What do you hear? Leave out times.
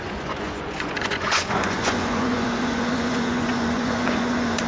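Gas blowback airsoft rifle magazines being pushed into the pouches of a plate carrier: a few knocks and clicks.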